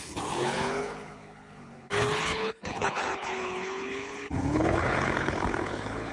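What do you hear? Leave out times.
Car engine revving, its pitch rising and falling, in several short clips spliced together with abrupt cuts between them.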